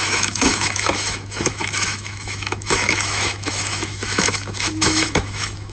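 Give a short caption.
A homemade paper-and-card model garbage truck being handled: scattered taps, clicks and paper rustling as its parts and paper scraps are moved by hand.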